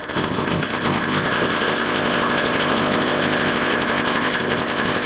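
Sewing machine running a seam, a fast even patter of stitches, picking up speed in the first second and then holding steady. It is stitching the second seam that joins a net sleeve to a dress.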